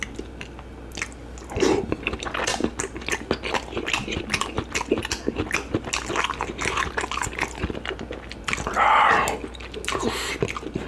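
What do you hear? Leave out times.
Close-miked eating of fufu dipped in cocoyam soup with meat: wet chewing and lip smacking, with irregular sharp mouth clicks.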